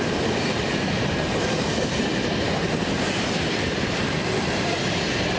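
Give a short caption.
Freight cars of a mixed manifest train, tank cars and covered hoppers, rolling steadily past: a continuous rumble and rattle of steel wheels on the rails.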